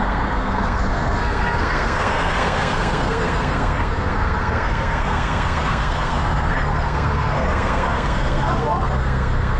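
Race-convoy cars and a van driving past along a street, with spectators chatting. Near the end a steady engine hum grows louder as a motorcycle approaches.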